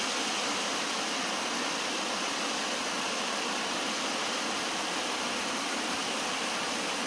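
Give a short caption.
Shallow stream water rushing over rocks and small rapids, a steady, even rush of flowing and splashing water.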